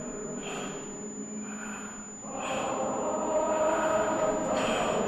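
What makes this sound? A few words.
breathing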